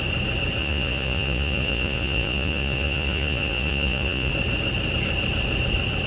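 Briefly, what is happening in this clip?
A steady chorus of forest insects: several shrill high tones held unbroken, over a low steady rumble.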